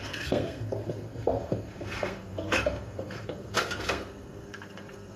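A metal spoon knocking and scraping against a steel karahi: a series of irregular clinks, some followed by a brief metallic ring.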